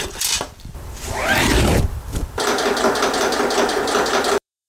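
Electric household sewing machine running steadily for about two seconds, then cutting off suddenly. Before it come a sharp click and a short sound rising in pitch.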